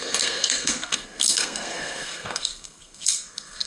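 Small parts of a Honda Z50 minibike engine being worked loose by hand: a quick run of light metallic clicks and taps, then a short scraping rub, and one more click a little after three seconds.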